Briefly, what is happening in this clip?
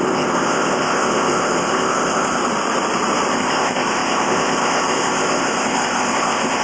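Steady drone of a light aircraft's piston engine and propeller heard from the cabin.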